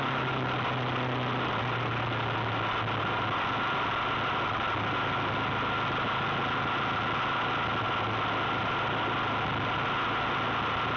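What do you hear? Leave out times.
A motorcycle engine running at road speed under heavy wind rush on the microphone.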